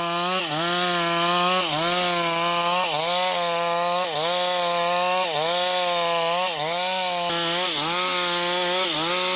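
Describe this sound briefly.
Chainsaw at high revs ripping lengthwise through a sengon (albizia) log to cut boards.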